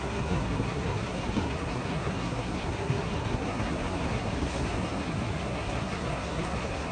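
Twin-engine jet airliner climbing away overhead: a steady rush of turbofan engine noise.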